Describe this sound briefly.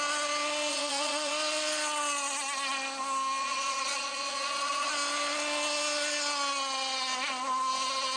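RC speedboat's 7316 motor running at high speed, a steady whine with many overtones.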